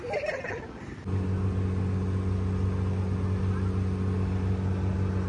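Passenger ferry's engine running steadily, a loud low hum heard inside the cabin. It cuts in suddenly about a second in.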